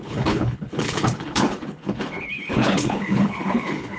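Plastic bottles and a woven plastic sack being handled and rustled, with irregular crinkling, clattering and short knocks.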